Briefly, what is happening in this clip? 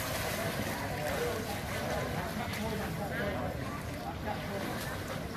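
Swimmers splashing and kicking in a pool, a steady wash of churned water, with indistinct voices in the background.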